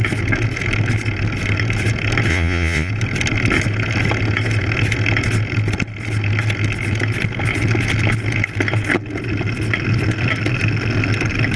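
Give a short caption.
Road bike rolling slowly over a dirt road, heard through a frame-mounted action camera: a steady low rumble and hiss of tyres on the dirt, with many small rattling clicks from the bike.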